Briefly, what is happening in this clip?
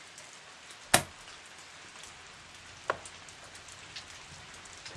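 Steady hiss of rain with scattered small drips.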